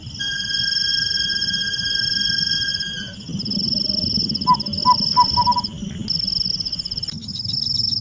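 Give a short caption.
Forest ambience.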